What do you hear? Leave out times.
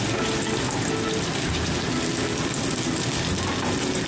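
Mutton keema paratha sizzling steadily in oil on a hot tawa as its underside fries.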